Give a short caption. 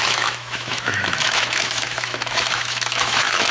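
Paper wrapping crinkling and crumpling as it is handled and pulled off a new carburettor.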